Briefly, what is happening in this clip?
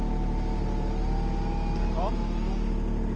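Truck-mounted felling crane at work: the carrier's engine running steadily to drive the crane, with a whine that wavers up and down in pitch as the crane is operated.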